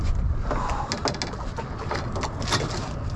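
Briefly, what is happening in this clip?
Irregular knocks and taps on a fiberglass skiff deck as a freshly landed sheepshead flops and is handled, over a steady low rumble of wind and lapping water.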